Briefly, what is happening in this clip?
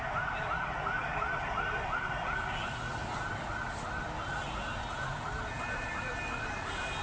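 Emergency vehicle sirens wailing in fast, repeated pitch sweeps over busy street noise and crowd voices.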